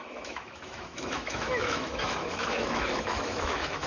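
Plastic wheels of a child's baby walker rolling across a hard floor, a steady rumbling noise that grows louder about a second in as the walker picks up speed.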